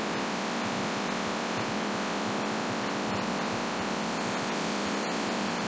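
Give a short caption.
Laminar flow hood blower running steadily, an even rushing hum of air forced through its filter, with a few faint small ticks.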